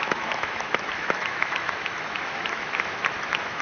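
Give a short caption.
Audience applauding, with many single sharp claps standing out from the general clapping; the applause slowly fades.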